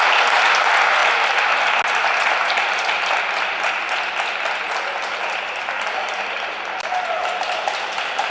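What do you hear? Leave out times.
Small audience applauding with a few calls of cheering.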